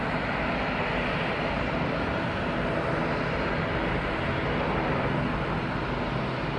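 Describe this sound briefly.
Boeing 747-400F freighter's four jet engines at takeoff thrust during the takeoff roll.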